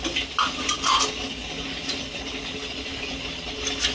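A metal spoon stirring in a steel pot of chocolate and milk, knocking against the pot with a few sharp clinks in the first second and a half, over a steady faint low hum.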